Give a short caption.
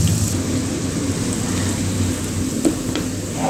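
Hot oil sizzling faintly in a frying pan as fried chicken pieces are lifted out with a metal slotted spoon.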